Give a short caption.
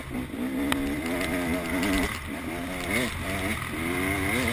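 Enduro dirt bike engine under way, its pitch rising and falling over and over as the throttle is opened and closed.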